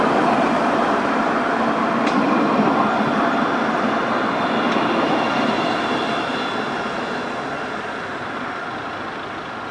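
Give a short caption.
Alstom Citadis low-floor tram passing close by on grass-covered track.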